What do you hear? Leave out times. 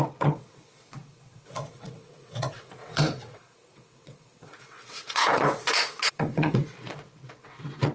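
Plumbing handling noises as PEX water tubing is worked into place and pushed onto brass fittings: scattered knocks, rubs and clinks of plastic and metal.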